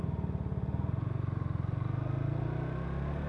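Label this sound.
motorcycle engine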